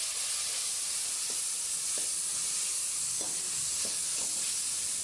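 Ground tomato, garlic and green chilli paste sizzling steadily in hot oil in a kadhai, just poured in on top of frying onions and spices. A steel ladle stirs it, with a few short scrapes and taps against the pan.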